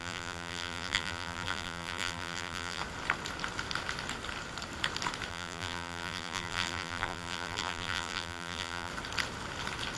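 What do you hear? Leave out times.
Underwater ambient crackle: a steady, dense patter of fine clicks and pops on the seabed, heard through an underwater camera.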